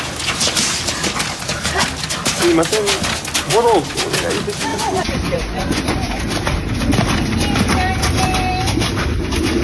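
Hoofbeats of ridden horses on a sand arena, with brief faint voices now and then.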